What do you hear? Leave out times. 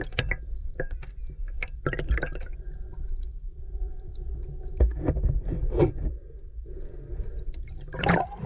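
Water heard through a camera held underwater: a constant low rumble of surge, with irregular bubbling and gurgling crackles.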